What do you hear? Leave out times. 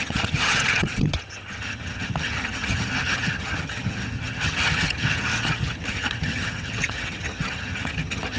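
Grass blades brushing and ticking against a dog-mounted camera housing as the dog noses through the grass.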